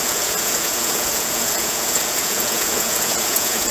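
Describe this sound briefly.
Steady rain falling, an even hiss with a few sharper drop hits now and then.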